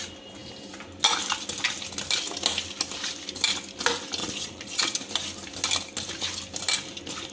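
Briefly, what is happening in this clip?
Hand rubbing turmeric and salt into raw fish steaks in a stainless steel bowl.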